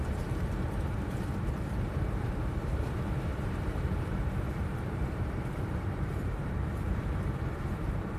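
Steady road and engine noise of a car driving along, heard from inside the cabin, heaviest in the low rumble and unbroken throughout.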